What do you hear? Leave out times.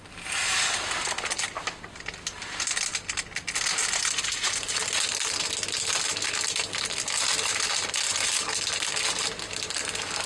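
Thin clear plastic wrapper crinkling and tearing as hands work at it, in uneven spells of crackling with short pauses.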